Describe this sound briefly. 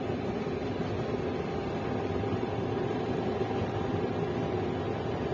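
Steady rushing hum of a gas-fired satay grill's burner running under the rack, even throughout.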